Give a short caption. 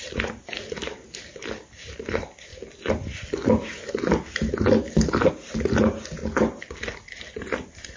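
English cream golden retriever licking and grooming his paw up close: a fast, continuous run of wet licking and nibbling sounds.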